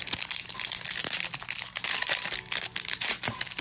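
A trading-card booster pack's wrapper crinkling and tearing as it is ripped open by hand, in quick sharp crackles that are loudest about a second in and near the end.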